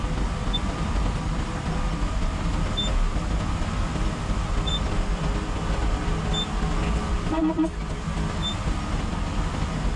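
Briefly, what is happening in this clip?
Bus engine and road noise running steadily inside the driver's cab.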